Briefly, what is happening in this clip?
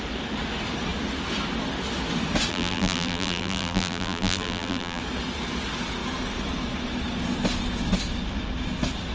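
A train rolling by on the track.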